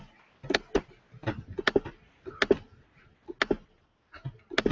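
Sharp, uneven clicking at a computer, about a dozen clicks with some in quick pairs, made while Photoshop is frozen and not responding.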